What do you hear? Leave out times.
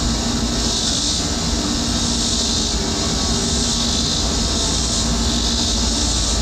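Insects chorusing outdoors.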